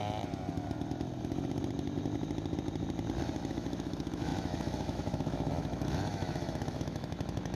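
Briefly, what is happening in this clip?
Two vintage chainsaws running together while cross-cutting logs, their engine pitch rising and falling as the chains load up in the wood.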